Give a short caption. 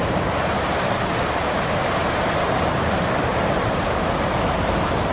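Steady rushing roar of breaking ocean surf.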